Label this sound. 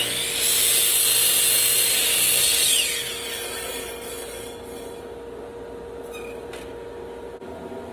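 miter saw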